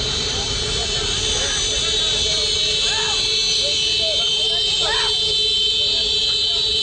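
A convoy of motorbikes hooting their horns together in one steady buzzing drone. Voices shout over it now and then, loudest about two and a half and four and a half seconds in.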